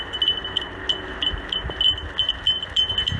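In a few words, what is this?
collar bell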